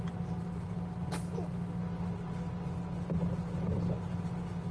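Steady low machine hum aboard a boat, with a click about a second in and a sharper knock a little past halfway.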